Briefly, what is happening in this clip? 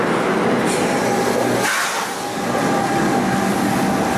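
Single-level commuter rail coaches rolling past close by: a steady rumble and clatter of wheels on the rails.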